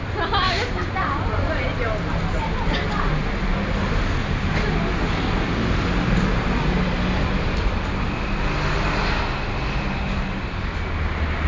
No., Bó'ài St, Yonghe District, New Taipei City - SoundWalk
New Taipei City, Taiwan, 7 December 2012